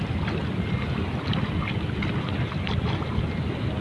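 Wind buffeting the microphone at the seafront: a low, uneven rumble with a faint hiss above it.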